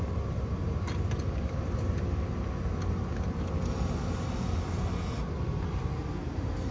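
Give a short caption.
Frozen-food vending machine being operated under a steady low outdoor rumble and faint hum.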